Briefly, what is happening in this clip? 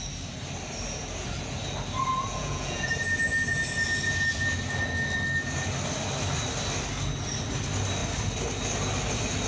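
Ascensor do Lavra funicular car screeching as it runs along its rails toward the listener, a high squeal over a low rumble that grows louder as it nears.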